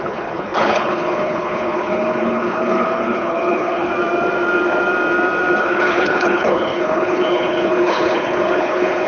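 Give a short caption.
A bike being ridden gives a steady mechanical whine of several tones, some slowly drifting in pitch, with three short sharp knocks spread through it.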